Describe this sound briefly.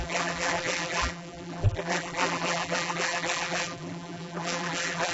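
A lemon being zested on a small flat handheld metal grater.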